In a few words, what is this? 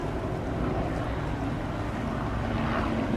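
engine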